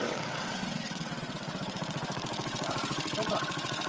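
Trials motorcycle engine idling steadily, with an even, fast firing beat.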